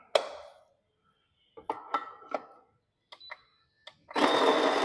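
Electric burr coffee grinder: a few clicks as its buttons are pressed, then about four seconds in the motor starts and grinds the coffee beans with a loud, steady whir and a high whine on top.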